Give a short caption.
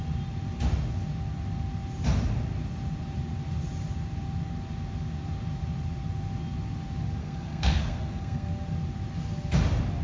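Kitchen clatter: about six sharp knocks and clanks of cookware spread through.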